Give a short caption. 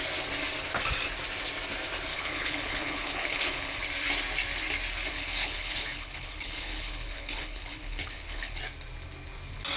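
Onion-and-sauce gravy sizzling in an aluminium kadhai.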